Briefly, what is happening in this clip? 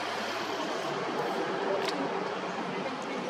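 Steady outdoor background noise with indistinct voices and a traffic-like rumble. No monkey call stands out.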